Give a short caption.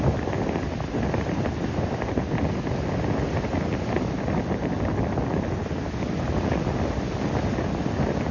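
Wind buffeting the microphone over surf breaking and washing up the beach: a loud, steady rushing noise.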